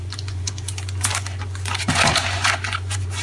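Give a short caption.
A plastic-jacketed hardcover picture book being opened and its pages turned by hand.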